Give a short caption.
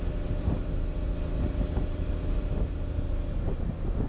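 Semi truck's diesel engine heard from inside the cab, running steadily.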